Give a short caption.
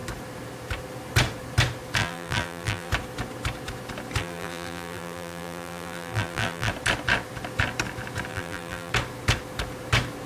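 Fingers tapping and prodding the powered-up circuit board and open plastic case of a Polaroid 312 LED camera light: irregular small clicks and taps, some in quick runs, to shake loose an intermittent fault that makes the light cut out.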